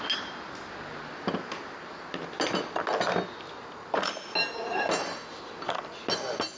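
Metal parts clinking and tapping, about ten irregular sharp knocks with a brief ring, as a diesel common rail and its unscrewed rail pressure sensor are handled and set down on a metal parts tray.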